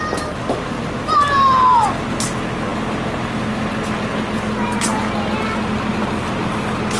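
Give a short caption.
City street ambience: a steady low hum of vehicle engines and traffic.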